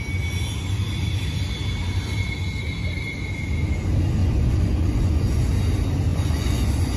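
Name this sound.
freight train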